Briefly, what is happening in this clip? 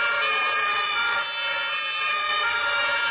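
Several German two-tone emergency sirens (Martinshorn) sounding at once from a passing convoy of rescue and fire vehicles, their alternating high and low tones overlapping out of step.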